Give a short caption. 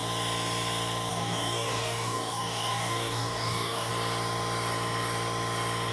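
Small air compressor running steadily with a low even hum, under the hiss of an air spray gun spraying latex paint.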